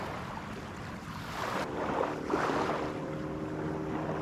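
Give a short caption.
Small waves lapping on a sandy shore, with light wind on the microphone.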